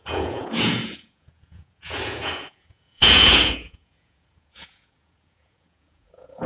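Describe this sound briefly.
Heavy, hard breathing of an athlete bent over a loaded barbell mid-workout.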